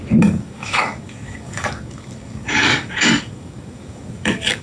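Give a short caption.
Serrated knife sawing and scraping through crisp, syrup-soaked Baku pakhlava: a series of short, quiet crunching scrapes.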